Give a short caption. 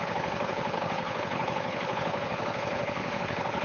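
Small tractor engine running steadily while towing an air-blast orchard sprayer, its large rear fan blowing spray mist; an even, unbroken mechanical drone with a steady hum in it.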